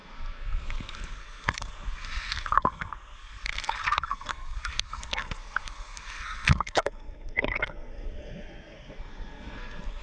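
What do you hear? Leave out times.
Water heard through a camera held underwater in a swimming pool: a muffled rushing and gurgling.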